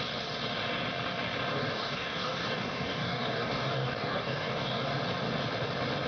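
Kraco KID-581H car radio giving steady AM static between stations, tuned near the top of the AM dial.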